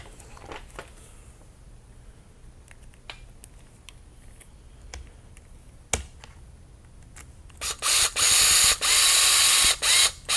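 Small power screwdriver driving 3x10 machine screws into a plastic bumper bracket on an RC chassis: one run of about two seconds, then several short bursts as the screws seat. Before it, light clicks of parts and screws being handled.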